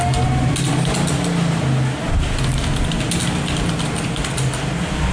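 Typing on a computer keyboard: quick, irregular key clicks over a low steady hum, with one dull thump a little over two seconds in.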